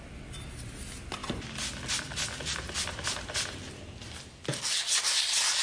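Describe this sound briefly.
Hand sanding of a metal rapier hilt part clamped in a vise, fast back-and-forth rubbing strokes repeated over several takes.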